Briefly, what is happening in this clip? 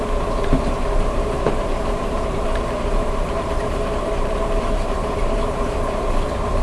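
A reef aquarium's pumps and water circulation running: a steady mechanical hum with a few held tones over a wash of water noise and a low rumble.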